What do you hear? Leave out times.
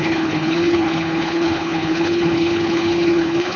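Countertop blender motor running at speed, blending a full jug of milk and chopped fruit.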